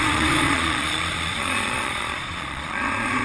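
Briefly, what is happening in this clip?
Polaris Outlaw 500 quad's single-cylinder four-stroke engine under hard riding.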